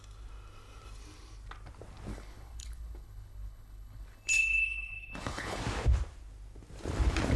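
A single bright ding about halfway through, held for about a second, then rustling and thumps as a person shifts on and gets up from a leather sofa, the loudest thump about two-thirds of the way in.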